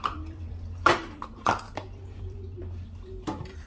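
Kitchenware being handled on a stone countertop: several separate short knocks and clatters as a plastic bowl is moved and a wooden spoon is lifted off a ceramic spoon rest, the sharpest about a second in.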